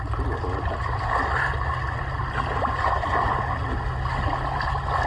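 Water lapping and sloshing against a small boat's hull over a steady low rumble, with faint voices in the background.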